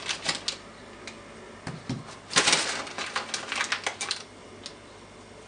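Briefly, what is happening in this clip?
Sheet of baking parchment rustling and crinkling as it is handled and peeled away from a layer of butter on dough, in quick irregular crackles.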